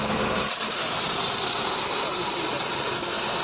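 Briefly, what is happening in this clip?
A small park maintenance vehicle running, noisy and steady.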